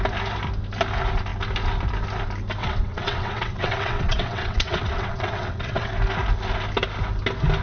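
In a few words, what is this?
stirred peanuts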